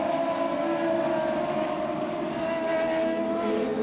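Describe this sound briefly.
A pack of turbocharged Indy cars running at full throttle on the opening racing lap. Many engine notes overlap, their pitches sliding as the cars pass and shift.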